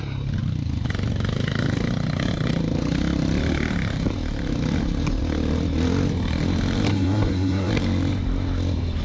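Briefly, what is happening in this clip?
Dirt bike engine running under load on a rough uphill trail, heard from a helmet-mounted camera.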